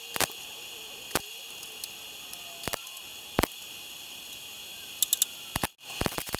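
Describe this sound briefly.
MIG welder tacking a replacement rocker panel into a car body.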